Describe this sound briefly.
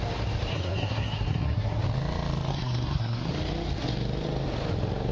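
Road traffic with a motorcycle idling close by: a steady low engine hum over general traffic noise.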